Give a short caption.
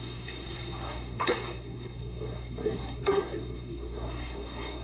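Wooden spatula stirring cream, spinach and onions in a cast-iron skillet, with a series of short knocks and scrapes against the pan.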